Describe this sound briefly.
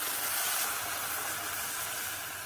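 Soaked rice sizzling in hot oil in a nonstick saucepan, stirred with a wooden spatula that taps and scrapes the pan. The sizzle cuts out suddenly.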